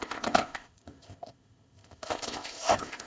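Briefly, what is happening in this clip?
Clear plastic wrap crinkling and crackling as it is peeled off a rolled bundle of paper dust jackets, in short spells.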